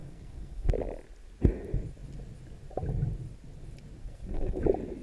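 Muffled underwater water noise picked up through a camera housing: irregular whooshing swells about once a second from a freediver moving through the water along the spear line, with a few sharp clicks.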